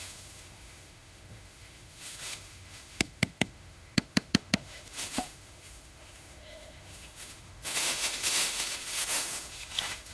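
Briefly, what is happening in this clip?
Cut bamboo sticks clicking and knocking against each other as they are handled.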